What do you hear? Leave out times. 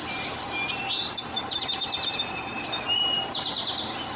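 Several small backyard birds chirping and singing short, fast trills in overlapping phrases throughout.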